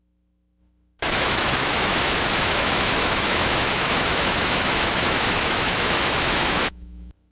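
Loud, even static hiss that cuts in suddenly about half a second in and cuts off near the end, with a brief weaker tail. Faint electrical hum is heard before and after it.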